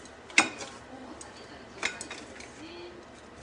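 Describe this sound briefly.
Chopsticks clinking against ceramic plates as shredded cucumber is moved and arranged.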